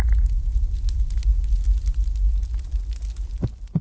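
A deep, steady low rumble with a throbbing pulse and faint scattered crackles, with two sharper clicks near the end before it cuts off suddenly.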